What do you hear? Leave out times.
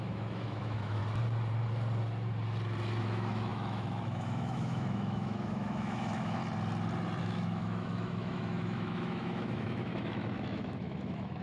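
The Raminator monster truck's engine running loud and steady.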